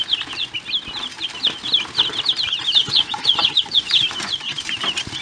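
A brood of young chicks peeping continuously: many short, high chirps overlapping, several each second.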